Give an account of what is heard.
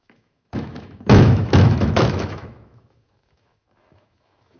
Sound effects > Objects / House appliances
OBJHsehld trashcan knocked Fallen
Empty trash can knocked over.
can, garbage, knocked, over, Trash